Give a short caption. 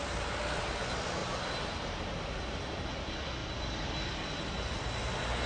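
Airbus A330 airliner's twin jet engines at takeoff thrust during the takeoff roll.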